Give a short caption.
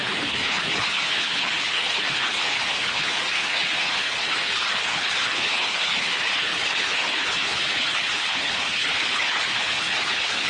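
Small hailstones falling heavily onto pavement, a steady, dense patter of pellets striking the ground.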